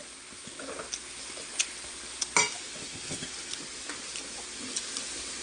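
Pork belly sizzling on a tabletop grill pan, with sharp clicks and taps of utensils against the pan and dishes, the loudest about two and a half seconds in.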